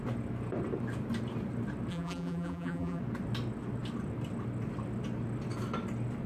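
Eating at the table: chewing and small clicks of chopsticks against bowls, with one sharper clack about half a second in, over a steady low hum.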